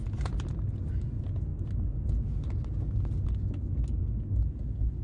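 Steady low rumble of a car driving, heard from inside its cabin, with a few light clicks in the first second or so.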